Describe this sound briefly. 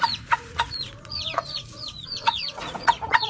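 A flock of native chickens feeding: chicks peeping in rapid high chirps throughout.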